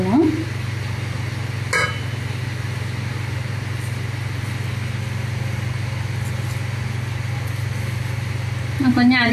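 A steel tin knocking once against a steel bowl as powder is poured onto dry poha, a single sharp click about two seconds in, followed by hands mixing the dry flakes, all over a steady low hum. A voice speaks briefly at the start and again at the end.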